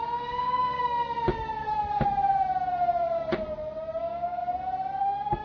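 Civil-defence rocket-warning siren wailing, its pitch rising slowly to a peak about half a second in, sliding down over the next three seconds, then climbing again. The alert signals incoming rocket fire. Four sharp clicks or knocks cut across it.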